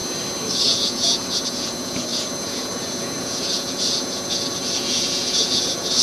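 Fingers scratching a cat's fur under the chin and around the head: a series of short, faint rustling scratches in two spells, about half a second in and again from about three and a half seconds in.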